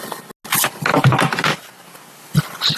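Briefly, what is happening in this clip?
Irregular clusters of sharp clicks and taps from a laptop being typed on and handled close to its built-in microphone, with silent gaps between them.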